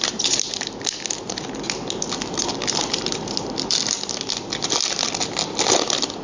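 Foil wrapper of a Pokémon card booster pack being torn open and crinkled by hand: a dense run of irregular crackling crinkles.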